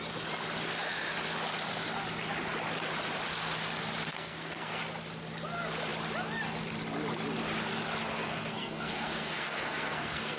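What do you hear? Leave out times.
Wind rushing on the microphone with lapping water and a steady low hum underneath.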